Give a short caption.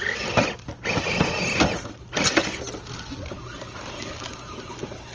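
Small electric RC rock crawlers' motors and gears whining as their tyres scrabble over granite boulders.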